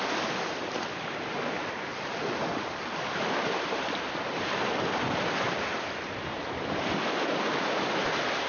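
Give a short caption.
Small waves breaking and washing up a sandy beach.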